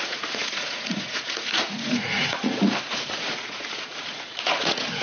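Plastic bubble wrap crinkling and rustling as it is pulled open and unwrapped by hand, with small sharp crackles throughout; loudest about four and a half seconds in.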